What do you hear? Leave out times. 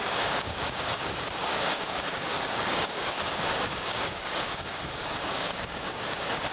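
Hurricane-force wind and driving rain buffeting the microphone as a dense, steady rush.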